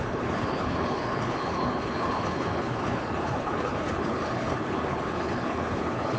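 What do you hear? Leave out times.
Steady road noise heard inside a moving car's cabin: tyres on the pavement and the engine at cruising speed.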